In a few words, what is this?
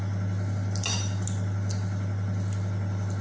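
cutlery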